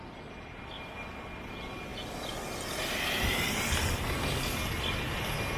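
Metra commuter train's rumble and rail noise, growing louder from about two and a half seconds in as the train approaches.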